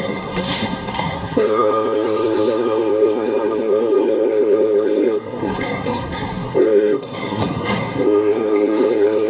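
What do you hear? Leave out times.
Locomotive whistle sounding a steady three-note chord in the grade-crossing signal.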